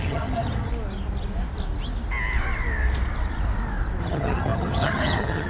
Michaelkirchplatz / Engelbecken, Berlin, Deutschland - Cafe Engelbecken
It is Saturday. We hear people and animals, mostly birds, embedded in the city, a busy urban environment in Corona times.
28 November 2020